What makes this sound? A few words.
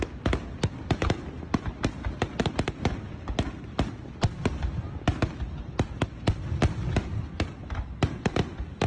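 fireworks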